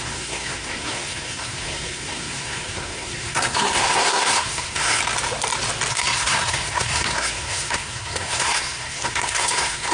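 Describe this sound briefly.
Soft grass broom swishing steadily over a concrete yard.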